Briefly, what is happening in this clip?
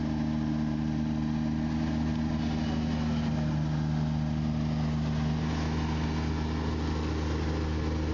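The three-cylinder diesel engine of a 2006 Takeuchi TB016 compact excavator running steadily at a constant speed. A lighter rushing noise comes and goes over it, with a couple of brief clicks.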